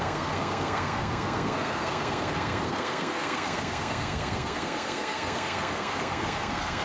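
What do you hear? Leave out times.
Heavy diesel engine of construction machinery running steadily under a loud, hissing mechanical din.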